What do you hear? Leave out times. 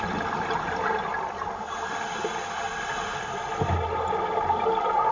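Scuba breathing through a regulator heard underwater: a hiss on each inhalation alternating with a rush of exhaled bubbles.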